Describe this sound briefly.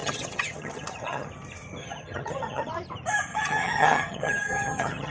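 A flock of young gamefowl chickens, one to three months old, cheeping and clucking as they peck around.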